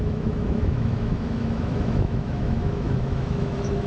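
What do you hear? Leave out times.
Wind rushing over a handlebar camera's microphone on a moving bicycle, mixed with the engines of motorbikes and cars in the surrounding road traffic.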